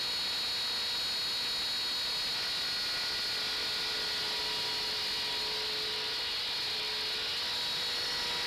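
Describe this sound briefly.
CNC router carving grooves into a wooden board: the router spindle runs with a loud, steady high whine, with fainter pitched tones coming and going beneath it.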